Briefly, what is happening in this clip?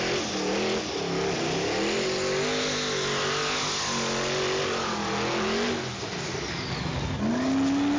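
Drag race cars at the starting line, engines revving unevenly.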